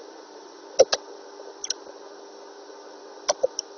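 Computer mouse clicks: a quick double click about a second in, lighter clicks near two seconds, and three more in quick succession near the end, over a faint steady hum.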